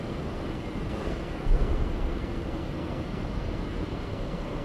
munich main station, hall - Munich main station, hall
recorded june 6, 2008.- project: "hasenbrot - a private sound diary"
Munich, Germany